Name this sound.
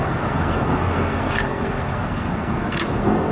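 plastic toy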